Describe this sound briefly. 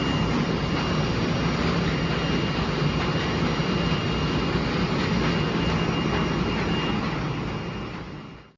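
Steady drone of factory machinery in a box plant, a high whine held over a low hum.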